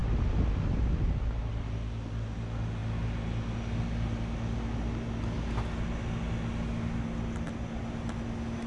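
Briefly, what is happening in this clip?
Vintage Carrier 38BA central air-conditioner condensing unit running: a steady compressor hum under the rush of its condenser fan.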